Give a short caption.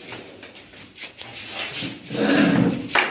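Room noise from a small group of people moving about.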